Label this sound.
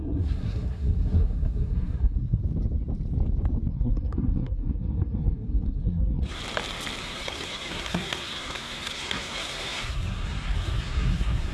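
wind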